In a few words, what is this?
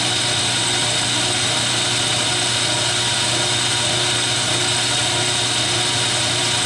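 lathe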